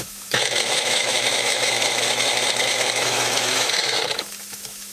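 Magic Bullet personal blender running, blending a creamy liquid in its cup; the motor starts about half a second in, runs steadily for about four seconds, and stops near the end.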